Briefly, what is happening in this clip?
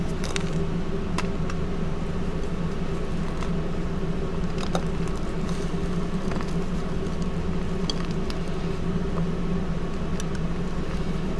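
A hand crushing and squeezing reformed gym chalk blocks into powder. Soft crumbling with scattered crackles and crunches, over a steady low hum.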